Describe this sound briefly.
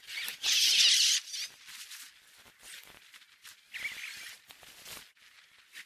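Fast-forwarded audio of a roadside chain repair: short, high-pitched squeaky chirps and scratches.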